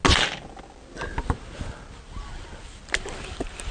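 Gamo Swarm Magnum .177 break-barrel air rifle firing one shot about a quarter second in: a single sharp crack with a short ring. A few light handling clicks follow, then near the end sharp clicks as the barrel is broken open to cock the rifle.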